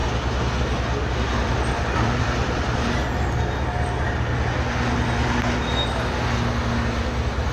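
A train running at a steady pace: a continuous low rumble and hum.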